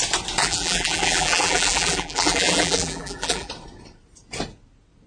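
A baseball card pack's wrapper crinkling and being torn open, a dense crackle that stops about three and a half seconds in, followed by a single light click.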